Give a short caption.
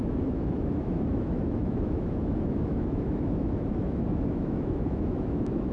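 Steady low rumbling noise, even and unchanging throughout: an added calming ambient sound track.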